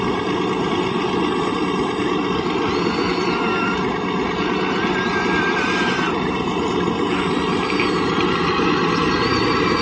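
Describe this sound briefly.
Radio-controlled hydraulic scale excavator working: its hydraulic pump drones steadily, with short whines that rise and fall as the boom, arm and bucket move.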